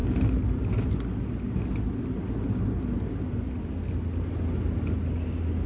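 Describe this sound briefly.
Bus engine droning steadily with road and wind noise, heard from inside the cabin while cruising on a highway.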